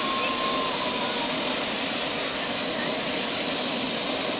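Bell helicopter's turbine engine running on the ground with the rotor turning: a loud, steady rush with a high-pitched whine.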